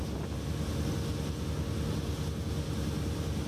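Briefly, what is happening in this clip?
Steady, unchanging low machinery drone with a constant hum.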